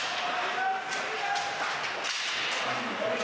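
Live ice hockey play: skates scraping the ice and sticks and puck striking in a string of sharp cracks, over steady arena noise with brief shouts.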